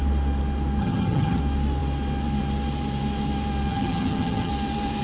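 Electric RC speedboat running flat out at full throttle, its motor giving a steady high whine.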